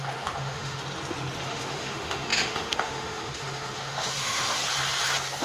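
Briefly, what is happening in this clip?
Chopped onions and ginger-garlic paste frying in oil in a steel pan, a steady sizzle with a wooden spatula stirring and scraping, over a steady low hum.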